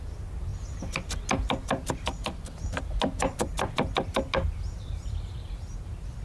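Knife chopping green chillies on a wooden cutting board: two quick runs of sharp knocks, about six a second, with a short pause between them.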